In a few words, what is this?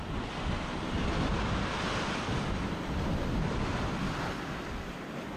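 ocean waves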